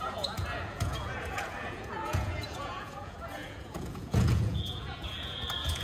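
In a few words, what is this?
dodgeball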